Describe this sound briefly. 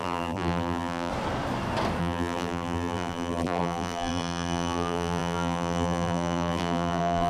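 Street traffic at a tram stop: cars passing.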